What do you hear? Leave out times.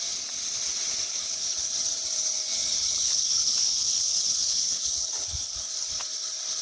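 Brood X periodical cicadas (17-year Magicicada) chorusing.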